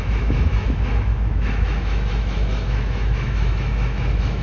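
Steady low rumble of boat engines manoeuvring a superyacht in harbour, with added hiss coming in about one and a half seconds in.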